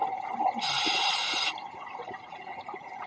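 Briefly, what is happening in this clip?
Scuba diver breathing through a regulator underwater.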